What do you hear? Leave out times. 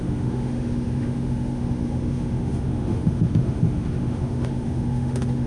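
A steady low mechanical hum runs throughout.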